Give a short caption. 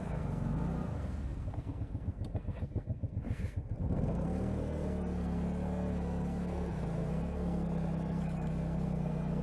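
ATV engine revving hard and unevenly, rising and falling, as the wheels spin and throw mud and water in a deep mud hole. The quad is stuck, driving on two wheels only because four-wheel drive is not engaged.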